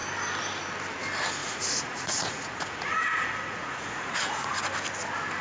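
Small stones being handled and set down on a paper-covered surface: a few sharp knocks, the loudest about two seconds in, over a steady background hiss.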